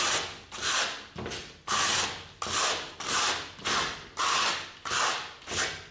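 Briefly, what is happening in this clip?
Steel trowel spreading and smoothing wet architectural concrete plaster on a wall.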